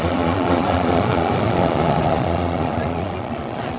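A Zurich city tram passing close by, its running noise swelling and then easing off as it goes past, with light clicking from the wheels on the rails midway.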